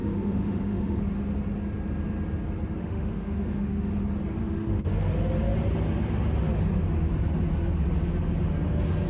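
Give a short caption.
Scania K230UB city bus heard from inside the cabin: the rear-mounted diesel engine and drivetrain give a steady low hum under the sound of the bus on the move.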